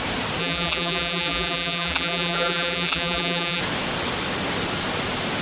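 Three short, sharp clicks about a second apart as the touchscreen of an LG L40 smartphone is tapped, over a faint steady hiss.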